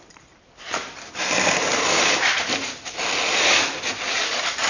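Surform plane rasping along the snapped gypsum edge of a 5/8-inch drywall patch, shaving off loose nubs, in two long dry scraping passes starting about a second in.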